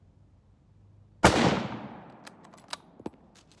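A single rifle shot from a Rock Island Arsenal M1903 bolt-action rifle in .30-06, about one and a half seconds in, very loud and echoing away over about a second. A few light clicks follow.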